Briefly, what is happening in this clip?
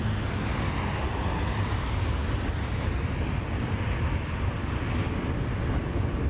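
Loaded railroad flatcars rolling past at speed: a steady rumble of steel wheels on rail.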